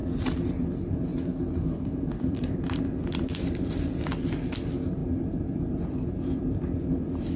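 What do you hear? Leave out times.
Gloved hands handling a trading card and a clear plastic card holder.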